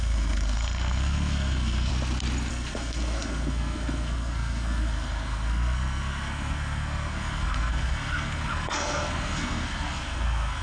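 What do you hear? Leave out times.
Massey Ferguson 35 tractor engine running steadily while plowing snow, its pitch rising and falling as the load changes.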